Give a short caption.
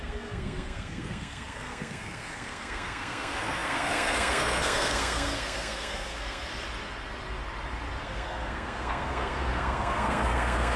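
Road traffic: two vehicles pass by, their engine and tyre noise swelling and fading.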